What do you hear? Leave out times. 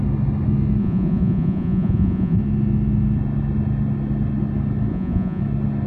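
Boeing 757-200's Pratt & Whitney PW2000-series turbofans at takeoff thrust, heard from inside the cabin over the wing: a steady engine drone with a low hum and a higher whine.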